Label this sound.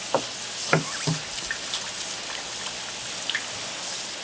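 running water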